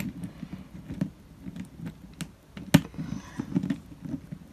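Small clicks, taps and rustles of hands fastening a makeshift bracelet lock on a plastic drawer unit, with one sharper click about two and a half seconds in.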